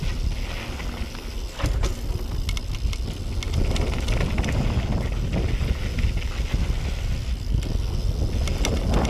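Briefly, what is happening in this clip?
Yeti SB6 mountain bike descending a dirt jump trail at speed: tyres rolling over dirt and gravel, with a steady low rumble of wind on the microphone and frequent small clicks and rattles from the bike over the bumps.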